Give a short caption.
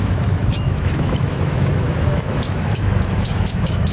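Steady low rumble of street traffic, with scattered light clicks and clinks from a cleaver and metal tongs handled at the chopping block.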